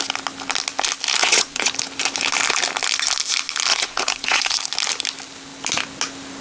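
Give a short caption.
Foil blind-box bag crinkling and tearing as hands open it. The crackle comes in two dense bouts.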